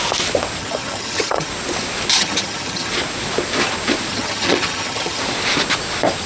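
Bedlington terrier scrabbling under a bed for a ball: faint scuffling on carpet with a few short, sharp clicks and knocks scattered through it.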